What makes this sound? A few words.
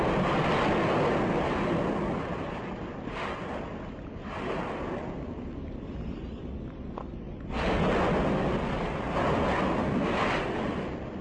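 volcano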